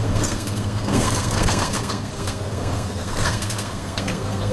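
Inside a route bus on the move: the engine hums steadily while irregular clicks and rattles come from the cabin fittings.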